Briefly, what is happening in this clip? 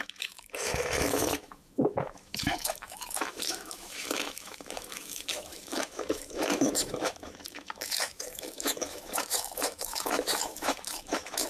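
Close-miked chewing and crunching of mini gimbap (seaweed-wrapped rice rolls), with many small wet clicks and crunches.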